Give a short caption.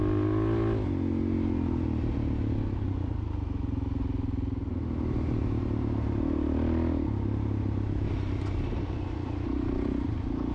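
A 400 cc single-cylinder dual-sport motorcycle engine running under way on a dirt trail, its revs rising and falling again and again as the throttle is worked.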